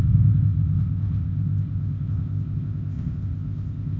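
Forklift engine idling steadily, a constant low hum.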